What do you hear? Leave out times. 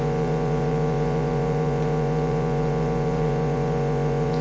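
Steady electrical mains hum made of several layered tones.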